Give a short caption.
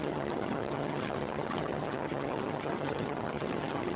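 Wind buffeting the microphone of a camera mounted on a Weta trimaran under sail, with water rushing past the hulls.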